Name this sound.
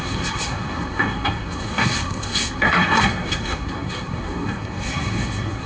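car parts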